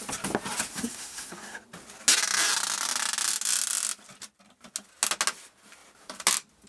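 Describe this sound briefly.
A cardboard box being folded into shape, its flaps scraping and knocking.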